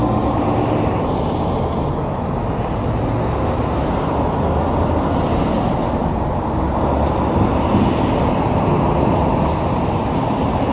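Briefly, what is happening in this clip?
Highway traffic with semi trucks: heavy diesel engines running and tyre noise from passing vehicles, steady throughout.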